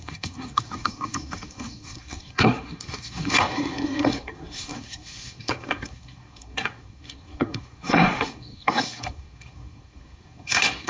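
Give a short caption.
Irregular knocks, clicks and scrapes of a screwdriver and hands working on the plastic shell and metal base of a rusty hoverboard during disassembly, with the rubber foot pad being pried off.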